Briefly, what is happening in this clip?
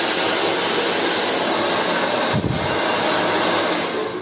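Handheld hair dryer blowing steadily at close range, a loud even rush of air, with a few brief dips in level as it is moved about the hair.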